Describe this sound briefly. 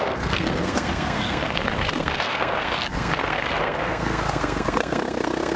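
KTM 350 SX-F's single-cylinder four-stroke engine heard from onboard the dirt bike while it is ridden, revving up and dropping back over and over as the throttle opens and closes.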